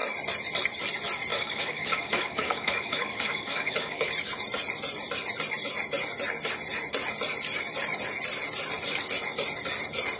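A utensil stirring a creamy sour-cream sauce in a metal pot, scraping and rubbing against the pot in quick, continuous strokes.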